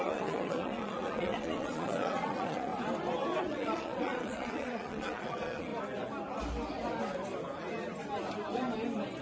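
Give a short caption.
Crowd chatter: many people talking over one another without a break, inside a crowded hall.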